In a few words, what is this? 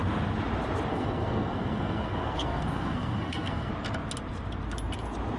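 wrench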